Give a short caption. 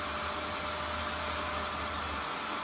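BISSELL SpotClean Pet Pro portable carpet cleaner running steadily, its motor sucking air and water through the hand tool as it is worked over a rug, with a thin high whine over the rush of suction. A low rumble comes and goes as the tool moves.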